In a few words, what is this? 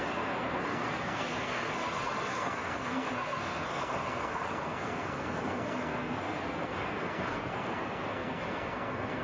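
freight train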